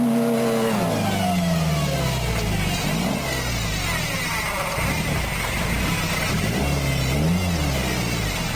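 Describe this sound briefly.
Daihatsu Rocky 4x4's engine revving up and down over and over as it claws through a deep muddy rut.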